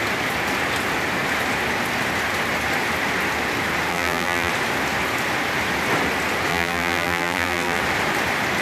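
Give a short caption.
Steady rain falling on a grassy yard, an even hiss without breaks.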